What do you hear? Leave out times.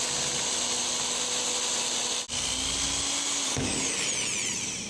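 Electric drill drilling out a stripped star-head screw in a plastic fan housing.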